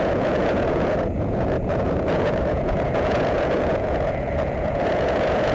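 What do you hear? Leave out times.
Motorcycle on the move.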